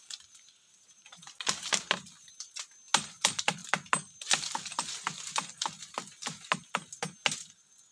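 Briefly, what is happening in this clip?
Dry leaves and twigs rustling and crackling as someone pushes through dense forest undergrowth.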